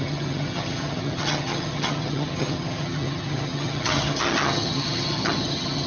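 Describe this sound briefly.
Steady low hum of kitchen background noise, with about six short rustles and knocks as hands handle puff pastry and the parchment paper under it.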